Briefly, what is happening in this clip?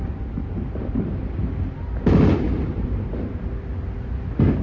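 Fireworks going off: four sudden booms.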